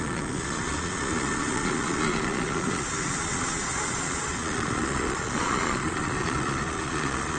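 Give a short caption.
Zip-line trolley pulleys running along the steel cable.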